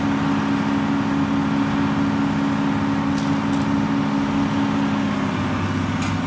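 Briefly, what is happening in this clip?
Heavy-equipment engine running at a steady pitch.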